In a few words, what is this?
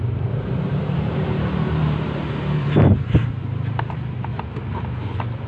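vehicle engine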